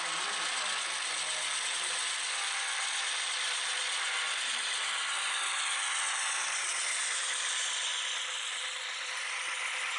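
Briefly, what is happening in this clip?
Model freight train running past close by: a steady metallic rattle and clatter of wheels on the rails and the locomotive's geared drive.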